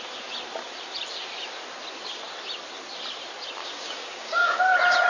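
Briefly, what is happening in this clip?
Small birds chirping throughout, with many short high chirps.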